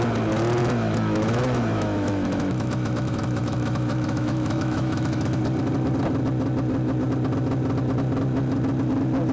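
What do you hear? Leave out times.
Snowmobile's two-stroke engine running on its freshly fitted carburetor needle and seat.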